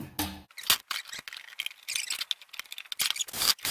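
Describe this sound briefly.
Rapid, irregular clicking and scraping of hand work on a wooden board, with no motor running.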